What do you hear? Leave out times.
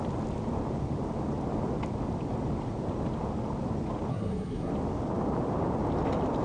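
Wind buffeting an outdoor microphone over choppy open water, a steady low rumble.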